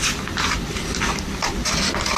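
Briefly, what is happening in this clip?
Scissors cutting through a sheet of corrugated cardboard: a run of irregular, crisp snips.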